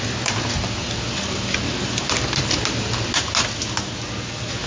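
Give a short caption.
Irregular clicks and taps of keys being pressed on a Lenovo ThinkPad T430 laptop keyboard, about a dozen or more.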